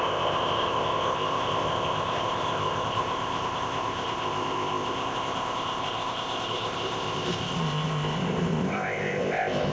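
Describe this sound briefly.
A passenger train hauled by an electric locomotive rumbles in along the platform.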